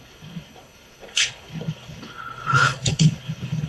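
A sharp click a little over a second in, then a brief rustle and two more quick clicks close together near the end, over faint room tone.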